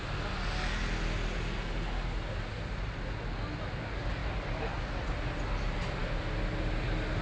Zhonghua Rd., Beidou Township - Standing in front of the restaurant
In the roadside outside the restaurant, Traffic Sound, Binaural recordings, Zoom H6+ Soundman OKM II
Beidou Township, Changhua County, Taiwan, 23 December 2013